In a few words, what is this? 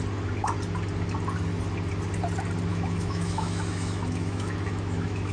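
hum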